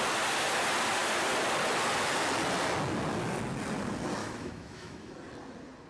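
F/A-18 fighter jet launched off an aircraft carrier's steam catapult: a sudden, very loud jet roar that holds for about three seconds, then fades away over the next few as the jet leaves the deck.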